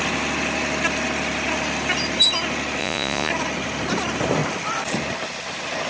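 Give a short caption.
An engine idling steadily throughout.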